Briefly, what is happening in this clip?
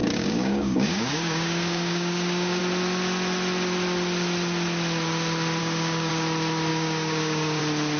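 A front-wheel-drive Nissan's four-cylinder engine revving hard in a burnout, its front tyre spinning on wet concrete.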